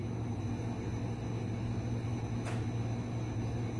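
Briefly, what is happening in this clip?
Heavy construction machinery engine running steadily, a low even hum.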